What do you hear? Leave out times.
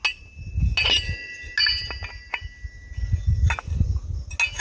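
Rusty metal V-belt pulleys clinking and knocking against each other as they are handled and fitted together, several strikes ringing briefly.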